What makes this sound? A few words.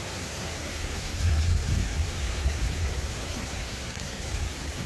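rain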